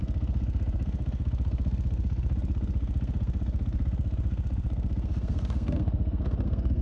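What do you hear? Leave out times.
Dirt bike engine running close to the microphone while riding a dirt trail. The revs rise and fall with throttle and gear changes.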